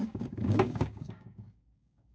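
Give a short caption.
Plastic fan heater being handled and moved about on a workbench: scattered clicks and knocks of its plastic casing.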